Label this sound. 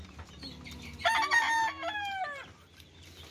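rooster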